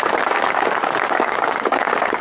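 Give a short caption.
Audience applauding: dense, steady hand clapping from a crowd.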